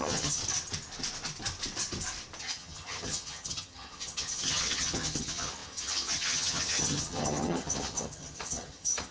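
Beagle puppy scampering and scrambling on a hardwood floor, claws clicking and skittering in quick runs, with the puppy's own breathing and small vocal noises. The scuffing is loudest as it leaps down near the start and up again near the end.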